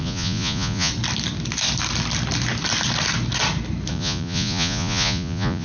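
Foil booster pack wrappers crinkling as they are handled and opened, in a run of irregular crackles that are loudest about two seconds in and again around three and a half seconds in.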